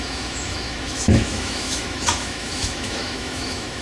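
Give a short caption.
Hands working soft biscuit dough in a stainless steel mixing bowl.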